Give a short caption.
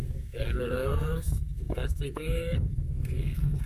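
Steady low rumble of a car being driven, heard from inside the cabin, with voices talking on and off over it.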